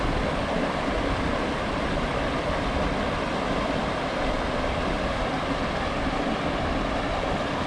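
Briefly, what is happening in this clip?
Shallow creek rapids: water rushing steadily over rocks, with wind buffeting the microphone in an uneven low rumble.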